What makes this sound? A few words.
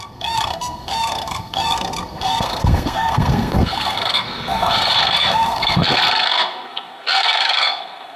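goose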